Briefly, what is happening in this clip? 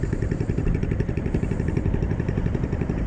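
Honda Ruckus scooter with a swapped-in GY6 150cc engine idling through a straight-pipe exhaust: a steady, even, rapid putter.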